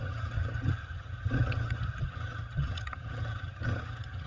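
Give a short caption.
Enduro motorcycle engine running as the bike is ridden over a rough forest trail, with frequent sharp knocks and clatter from the bike jolting over roots and ruts, heard from a helmet-mounted camera.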